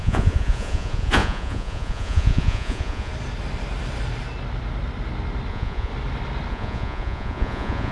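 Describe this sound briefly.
Diesel engine of a concrete mixer truck approaching, growing steadily louder as it nears.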